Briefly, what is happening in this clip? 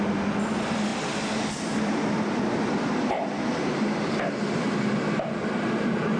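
A locomotive-hauled passenger train of silver coaches passes close by on the near track.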